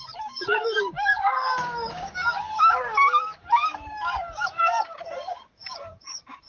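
Several beagles baying and yelping at once, a dense run of overlapping high-pitched calls that thins out over the last couple of seconds.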